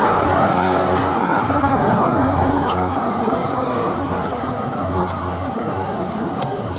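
Motor vehicle noise: a steady low engine hum under a broad rush of road noise that slowly fades.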